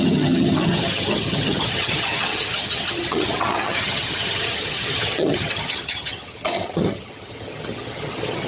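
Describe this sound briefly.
A metal ladle scrapes and clanks against a steel wok while stir-frying.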